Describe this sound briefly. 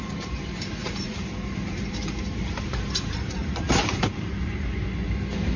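Steady low rumble and faint hum of an airliner cabin: a Boeing 737-900ER parked at the gate.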